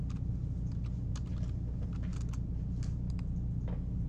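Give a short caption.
Computer keyboard being typed on in irregular, scattered key clicks while CAD commands are entered, over a steady low hum.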